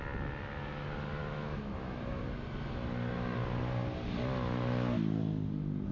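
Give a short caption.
Steady wind rush on the microphone of a bicycle-mounted camera while riding.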